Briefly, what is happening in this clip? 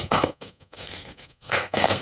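Oracle cards being shuffled by hand: a quick run of crisp clicks and slaps of the cards.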